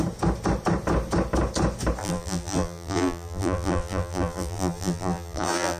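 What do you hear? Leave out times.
Santoku-style knife rapidly fine-chopping garlic on a wooden cutting board.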